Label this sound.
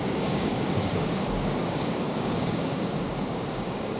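ocean surf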